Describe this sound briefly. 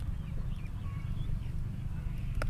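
Outdoor wind buffeting the microphone as an uneven low rumble, with faint high chirps and a couple of light clicks over it.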